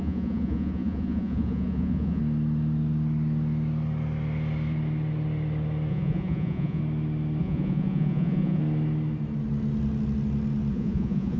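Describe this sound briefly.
Twin Lycoming piston engines and propellers of a Britten-Norman Islander droning steadily, heard from inside the cabin.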